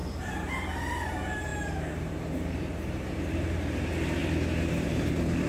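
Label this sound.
rooster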